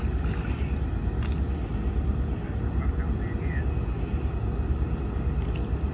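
Steady low outdoor rumble with a faint, steady high-pitched tone over it, and a few faint short chirps about two and a half seconds in.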